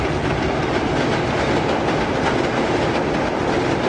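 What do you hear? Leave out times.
Metro-North electric passenger train crossing a steel-truss railroad bridge.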